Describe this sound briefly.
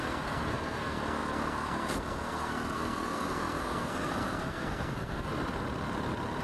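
Go-kart engine heard from on board during hard driving, its pitch rising and falling as it revs up on the straights and drops for the corners, over a steady rush of wind and road noise.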